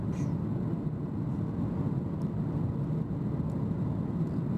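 Boeing 737-800 cabin noise on final approach, heard from a window seat over the wing: a steady low rumble from its CFM56-7B engines and the airflow over the lowered flaps.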